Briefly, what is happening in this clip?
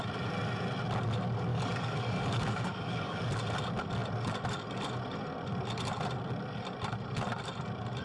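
Loud, steady road-traffic and engine noise, with many short clicks and rattles.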